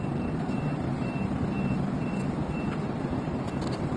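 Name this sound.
machinery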